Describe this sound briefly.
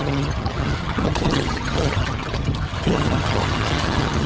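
Wind and sea noise around a small boat, with scattered knocks as a fish and gear are handled on the fibreglass deck.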